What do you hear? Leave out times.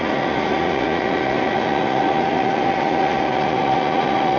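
Steady machine hum with a constant high whine over it, from a powered-up Hwacheon Hi-Tech 200A CNC turning center standing under power.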